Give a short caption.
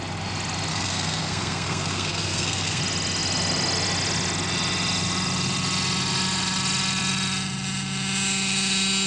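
Radio-controlled model helicopter in flight, its small glow-fuel two-stroke engine and rotor running steadily at a high pitch that shifts a little now and then.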